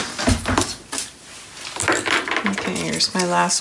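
Folded cardstock being picked up and laid onto a paper mini album on a cutting mat. A dull thump comes about half a second in, with paper clicks, then sliding and rustling of paper from about two seconds.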